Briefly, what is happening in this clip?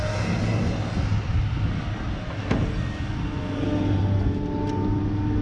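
Heavy diesel engine of a scrapyard material handler running, its pitch rising and falling as it works.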